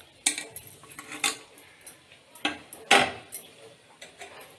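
A metal plate clanking and scraping against a stone countertop as it is handled and set down: several sharp metallic knocks, the loudest about three seconds in.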